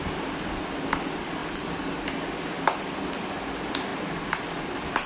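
Hands clapping overhead in a steady rhythm, about two sharp claps a second, over a faint steady hiss.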